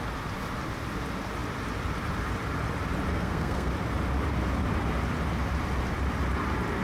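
Steady rain ambience: an even hiss of rainfall over a low rumble, with a few faint ticks.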